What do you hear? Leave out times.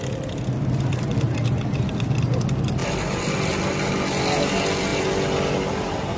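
Electric ice crusher running and shaving ice: a loud, steady grinding over a motor hum.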